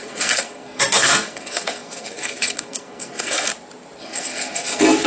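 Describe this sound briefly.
Scissors cutting through rolled construction paper, with irregular snips and paper rustling as it is handled.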